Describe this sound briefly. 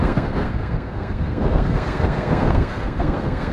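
Wind buffeting the microphone, a steady rushing noise that rises and falls in gusts.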